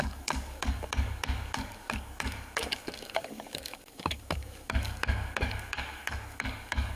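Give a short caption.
A knife being batoned down through a small stick with a wooden baton to split kindling.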